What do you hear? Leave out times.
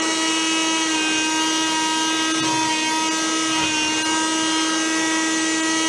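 Miniature Henry desktop vacuum cleaner's small electric motor running with a steady, unchanging whine as its hose nozzle sucks up pencil shavings from a desk.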